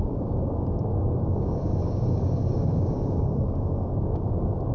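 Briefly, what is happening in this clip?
Underwater ambience: a steady low rumble of water.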